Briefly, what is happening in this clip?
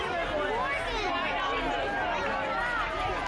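Crowd babble: many voices talking and calling out at once, overlapping steadily with no single speaker standing out.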